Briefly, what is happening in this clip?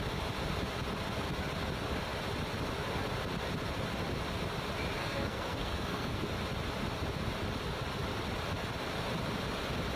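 Steady rushing noise on a Boeing 787 flight deck in flight, from air streaming past the cockpit and the air conditioning.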